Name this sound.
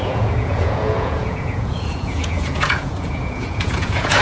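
page turning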